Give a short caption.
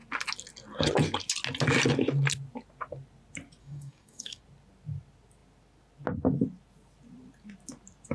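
Close-miked eating: crab and shrimp shells cracking and crunching, with chewing.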